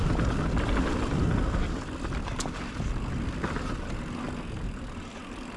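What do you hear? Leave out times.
Mountain bike riding down a dirt trail: wind buffeting the camera microphone and tyres rolling over the ground, with frequent sharp knocks and rattles from the bike over bumps.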